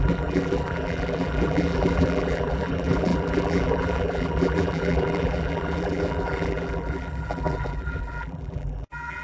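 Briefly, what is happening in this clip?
Level crossing alarm bells ringing steadily.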